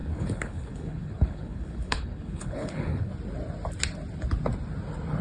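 Utility knife blade carving dry, hard soap: soft scraping strokes with several sharp, crisp cracks as pieces snap away, the loudest about two and four seconds in.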